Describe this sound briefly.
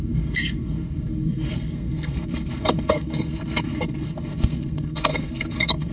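A metal spoon clinking and scraping against glass food containers.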